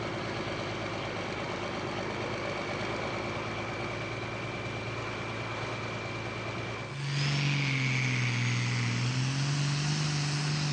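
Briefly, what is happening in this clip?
Super Pro Farm pulling tractors' turbocharged diesel engines running flat out under load on the pull, with a steady high whistle over the engine noise.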